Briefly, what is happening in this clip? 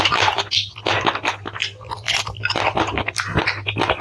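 Close-miked chewing and crunching of fried quail: many sharp, irregular crunches as the meat and small bones are bitten and chewed.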